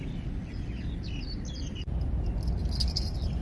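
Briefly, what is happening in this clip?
Outdoor riverbank ambience with faint birds and insects.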